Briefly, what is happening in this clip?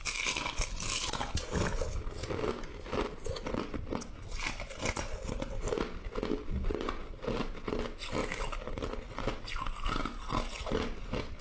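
A person biting and chewing hard clear ice: a dense, continuous run of crunches and crackles.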